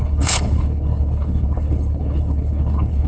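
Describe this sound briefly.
A person chewing a mouthful of sausage breakfast burrito.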